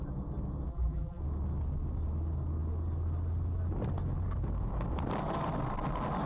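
Car driving on a multi-lane highway, recorded from inside the cabin by a dashcam: a steady low engine and road hum. About three and a half and four and a half seconds in come a couple of short knocks, after which a rushing noise takes over.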